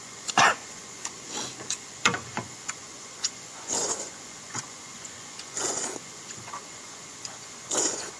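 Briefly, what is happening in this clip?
Close-up eating sounds: a man chewing and sucking on pork hock and slurping noodle soup, heard as a series of short slurps and smacks with small mouth clicks between them.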